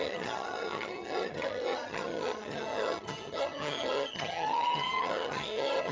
Wrangelkiez, Berlin, Deutschland - kvartira 03